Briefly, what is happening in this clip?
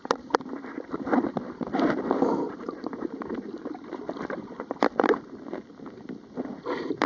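Water gurgling and sloshing around an underwater camera moving over the seabed, in uneven surges, with scattered sharp clicks throughout.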